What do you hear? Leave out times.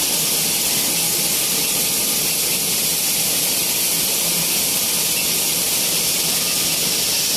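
Small flour mill (atta chakki) machinery running: electric motor, belt drive and grinding mill giving a loud, steady high-pitched hiss that does not change.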